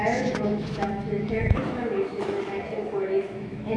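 Speech: a voice talking in the hall, with one short low thump about two seconds in.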